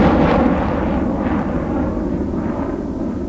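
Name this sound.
backhoe loader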